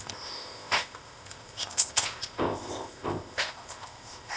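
Cooked shellfish shell being cracked and peeled by hand: a string of sharp clicks and snaps, the loudest about two seconds in. Softer chewing and mouth sounds come between them.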